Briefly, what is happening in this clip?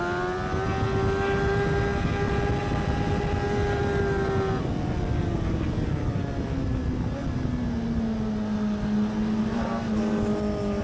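1000 cc superbike engine at race pace, holding high revs.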